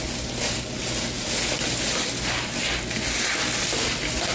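Plastic shopping bags and packaging rustling and crinkling as they are handled, in uneven surges with no voice.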